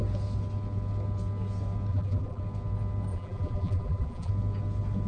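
Steady low hum inside a Renfe passenger train carriage, with a few faint steady tones above it and occasional faint ticks.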